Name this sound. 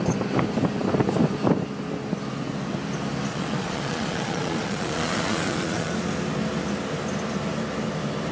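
auto-rickshaw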